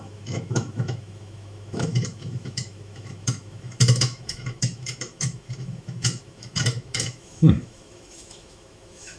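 Irregular small clicks and taps of a screwdriver and terminal screw against the plastic terminal block of a cooker connection unit as a screw is put back into its terminal. A single louder knock comes near the end.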